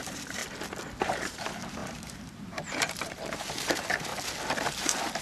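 Crinkling and rustling of a clear plastic sleeve and bubble wrap as a wrapped model wagon is pushed into the tight sleeve, in irregular short crackles with a quieter moment in the middle.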